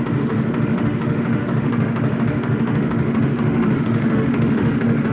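Tractor engine running steadily, an even, unchanging note.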